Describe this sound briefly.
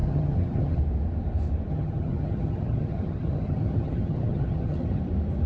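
Steady low road and engine rumble of a car heard from inside the cabin while driving slowly.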